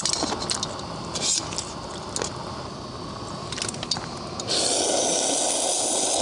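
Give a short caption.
Food sizzling on a hot iron griddle, a steady hiss with a few sharp clicks of utensils against the metal.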